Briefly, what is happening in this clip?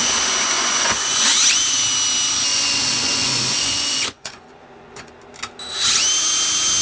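Handheld power drill boring holes through thin sheet aluminum. It runs in four long bursts separated by short pauses, each spinning up with a rising whine. Before the drilling, a run of sharp taps comes faster and faster.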